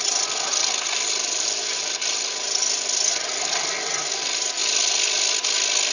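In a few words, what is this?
band saw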